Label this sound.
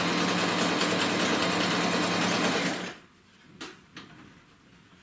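sewing machine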